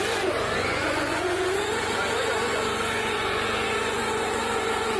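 Electric RC monster truck running at full throttle: a motor whine that rises over the first second and a half and then holds, over the scrub of its tyres spinning in place on concrete. It is a burnout; the truck cannot pull the towed car and is wearing its tread off.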